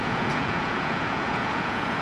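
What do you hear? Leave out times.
Steady drone of heavy diesel engines from a mobile crane and trucks, mixed with street traffic.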